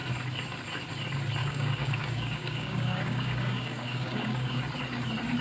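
Chicken wings simmering in sauce in an aluminium wok on a lit gas stove: a steady low hum with a faint, regular ticking of about three a second.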